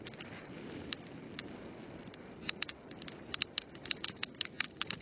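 Mountain bike descending a rough dirt and gravel trail, heard from the bike: a steady rumble of tyres and wind, with rapid sharp clicking rattles from about two and a half seconds in as it runs over loose stones.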